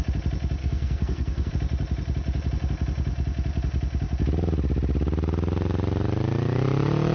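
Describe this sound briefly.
Kawasaki Ninja 400's parallel-twin engine through an Akrapovic full-system exhaust.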